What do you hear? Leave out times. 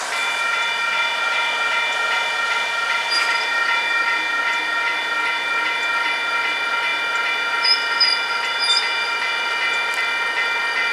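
A brief burst of noise.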